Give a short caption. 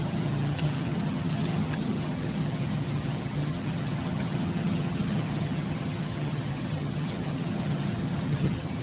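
A steady low rushing noise runs throughout.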